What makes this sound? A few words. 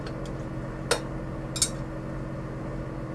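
exhaust diverter valve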